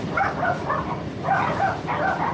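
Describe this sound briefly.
Indesit IDC8T3 condenser tumble dryer running with a steady low hum.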